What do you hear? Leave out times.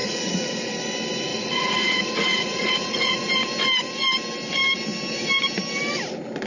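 Small electric drill spinning up to a high, steady whine and boring a small hole for a wire, its pitch wavering a little as the bit bites.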